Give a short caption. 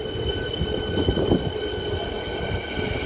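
Siemens Nexas electric train: first a whine of several steady high tones over rumble.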